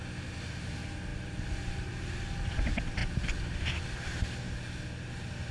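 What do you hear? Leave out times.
Motorboat running at speed, its engine droning steadily under the rush of wind and churning water.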